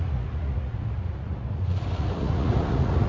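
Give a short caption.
Ocean surf breaking and washing up a sandy beach, with wind rumbling on the microphone.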